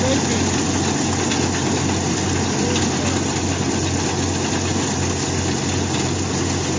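Tractor-mounted Satnam 650 mini combine harvester running, its diesel engine and machinery giving a steady, even low drone.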